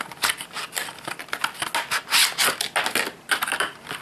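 Stiff clear plastic blister packaging of a phone case being pried open and handled: a run of irregular clicks and crackles, loudest about halfway through.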